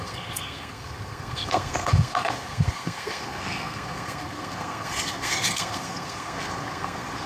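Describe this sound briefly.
Cordless drill boring into a wooden rocker piece, running in two spells.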